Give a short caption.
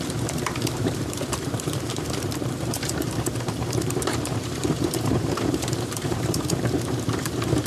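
Typing on a laptop keyboard: an uneven, continuous run of soft key clicks over a steady low background hum.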